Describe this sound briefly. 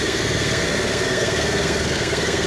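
Fibre fishing boat's engine running steadily under way, close by, with a rapid, even beat.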